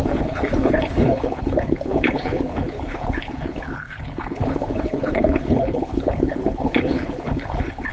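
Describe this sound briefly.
Muffled underwater rumble and sloshing picked up by a camera in a waterproof housing, with frequent faint clicks running through it.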